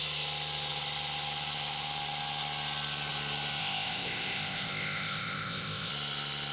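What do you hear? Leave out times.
Angle grinder with a diamond blade cutting porcelain tile, running steadily under load.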